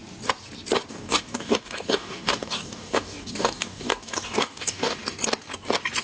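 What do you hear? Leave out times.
Close-miked chewing and biting of raw seafood, a dense run of crisp wet clicks and crunches.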